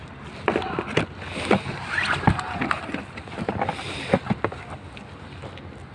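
A cardboard helmet box being handled and opened by hand: a string of sharp knocks, taps and scrapes of cardboard, the loudest about two seconds in, growing quieter over the last couple of seconds.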